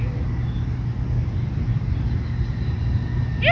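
Steady low outdoor rumble, with one short high call that rises and falls just before the end.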